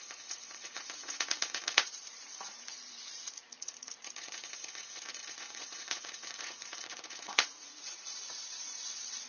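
High-voltage arc from a flyback transformer driven by a ZVS driver pushed toward 60 volts: a continuous crackling hiss made of dense rapid snaps. It drops out briefly about three and a half seconds in, and two louder sharp snaps stand out, one about one and a half seconds in and one near the end.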